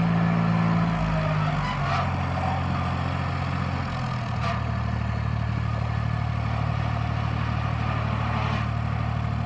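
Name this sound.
tractor engine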